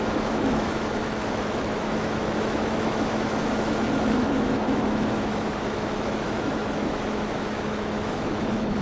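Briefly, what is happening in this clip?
Multiplex FunCub RC model plane in flight, heard from a camera on board just behind the propeller: the electric motor and propeller hum at a steady pitch under loud rushing wind.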